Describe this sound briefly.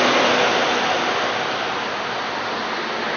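Traffic noise from a busy street.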